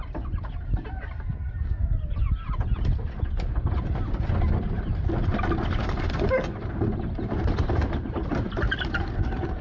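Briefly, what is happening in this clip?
A flock of young chickens clucking and calling in a wooden coop, with wings flapping and feet scuffling.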